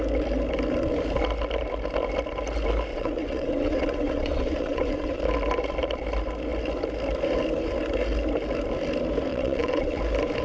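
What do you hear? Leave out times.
Mountain bike ridden fast down a dirt trail: a steady rush of wind on the microphone with the low rumble of the tyres rolling over the dirt.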